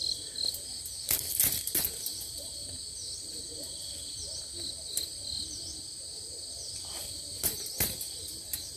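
Wire-mesh folding rat trap being handled, giving a few sharp metallic clicks: a cluster about one and a half to two seconds in and two more near eight seconds. Steady high insect chirping runs underneath.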